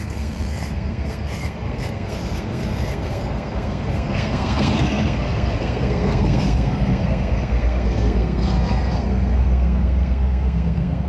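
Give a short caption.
A spinning reel is wound in while a fish is played to the bank, giving irregular short clicks and scratches.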